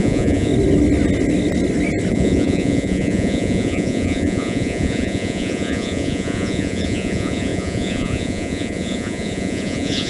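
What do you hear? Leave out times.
Blacksmith lapwing giving its sharp, metallic "tink" alarm calls over and over.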